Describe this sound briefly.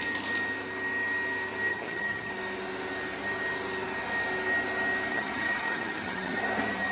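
Oreck XL upright vacuum cleaner running steadily as it is pushed back and forth over carpet, its motor giving a steady high whine.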